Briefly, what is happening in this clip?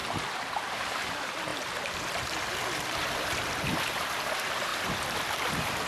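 River water flowing, a steady rushing hiss, with a few sharp clicks and knocks.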